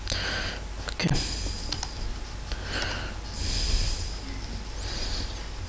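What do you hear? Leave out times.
A few sharp computer mouse clicks.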